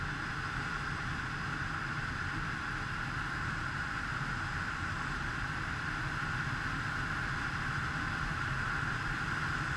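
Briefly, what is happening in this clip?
Honda CBR125 motorcycle's 125 cc single-cylinder engine running at road speed with a steady rush of wind, growing slowly louder over the stretch.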